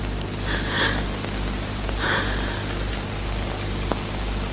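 Steady hiss and low hum of an old film soundtrack, with two faint soft scrapes about a second and two seconds in.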